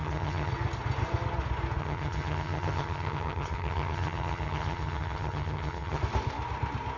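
The engine of a portable sawmill runs steadily with a rapid low pulsing, a thin high-pitched tone sounding over it.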